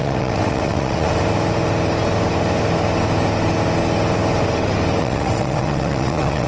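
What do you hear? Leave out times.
Steady drone of a Mooney's single piston engine and propeller in flight, heard from inside the cabin, holding one even pitch throughout.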